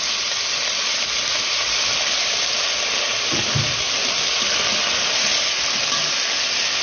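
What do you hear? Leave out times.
Raw chicken pieces sizzling in hot oil in a metal pot with sautéed ginger, garlic and onion: a steady hiss, with a few faint knocks as pieces go into the pot.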